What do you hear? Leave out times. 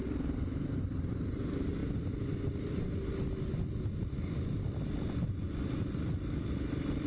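Motorcycle engine running at a steady cruise, heard from the rider's seat, with heavy low wind rumble on the microphone in strong gusty wind.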